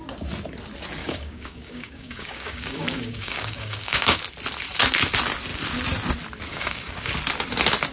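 Bubble wrap and thin plastic film crinkling as they are handled and wrapped around a small potted plant. The crinkling grows louder partway through, with a couple of sharp crackles around the middle.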